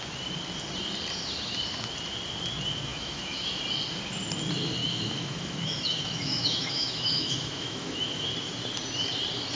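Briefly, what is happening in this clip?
Outdoor pond-side wildlife ambience: a steady high pulsing trill, with scattered short bird calls above it and a few sharp ticks.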